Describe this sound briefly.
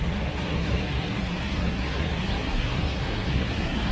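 Steady roar of Pacific surf and wind.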